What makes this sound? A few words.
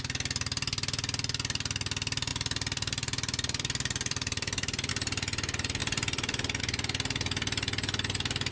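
boat engine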